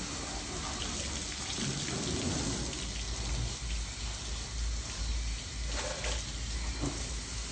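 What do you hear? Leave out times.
Water spraying from a garden hose and splashing onto a car's body panels as the car is rinsed, a steady hiss with a low rumble underneath and a couple of short knocks.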